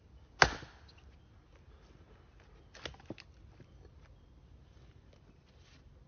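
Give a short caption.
An axe splitting black locust firewood rounds on a chopping block.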